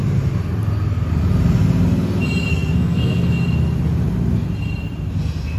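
Steady low rumble of background noise, swelling a little about one and a half seconds in, with faint high-pitched tones in the middle.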